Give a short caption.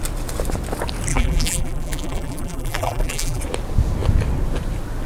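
Close-miked chewing and crunching of breaded vegan chicken tenders and crinkle fries.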